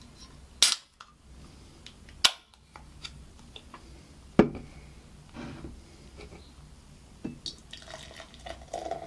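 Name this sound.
drink pouring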